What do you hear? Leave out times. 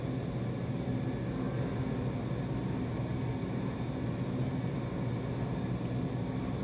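A steady, unchanging low mechanical hum, with no starts or stops.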